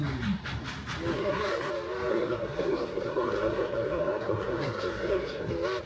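A 2-8-2 steam locomotive's whistle blowing one long chord of several notes at once, starting about a second in and cut off just before the end, heard from the open passenger cars over the steady rolling of the train.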